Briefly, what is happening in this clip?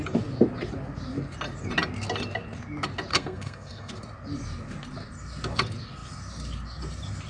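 Irregular metal clicks and clinks of a socket wrench working the exhaust nut at the cylinder head of a small air-cooled single-cylinder engine.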